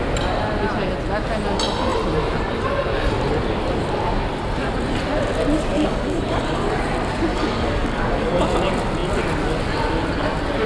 essen, rathaus gallery, west
inside the rathaus gallery on the west side of the building. A shopping zone in this area more focused on fast food restaurants.
In der Rathaus Galerie auf der West Seite des Gebäudes. Eine Einkaufszone die auf dieser Seite mehre Fast Food Restaurants konzentriert.
Projekt - Stadtklang//: Hörorte - topographic field recordings and social ambiences
Essen, Germany, 8 June 2011, ~23:00